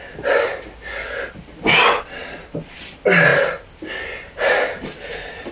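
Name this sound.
breathing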